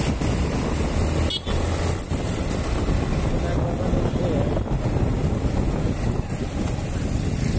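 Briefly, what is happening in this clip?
Yamaha motorcycle running on the road, its engine noise mixed with wind noise on the microphone.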